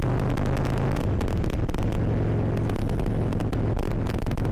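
Harley-Davidson Ultra Classic Limited's V-twin engine running at a steady road speed, with wind rushing over the helmet-mounted microphone.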